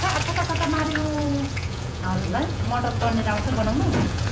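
Cumin seeds frying in hot oil in a pan, a steady sizzle with many small crackles and pops.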